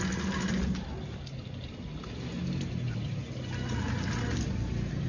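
Homemade tracked robot's electric drive motors running with its tracks rolling over wet concrete, a low steady hum that drops off about a second in and picks up again near the end.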